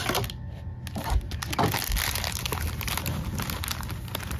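Sealed plastic baseball card pack wrappers crinkling and rustling as a stack of packs is handled and fanned through, loudest at the start, with a sharper crackle a little under two seconds in.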